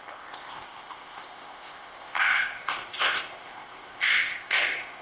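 A metal spoon clinking and scraping against plates of rice, four short, sharp strokes in the second half.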